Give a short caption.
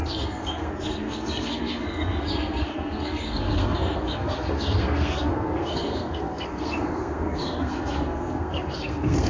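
Many small birds chirping in quick short calls, over a steady low background rumble.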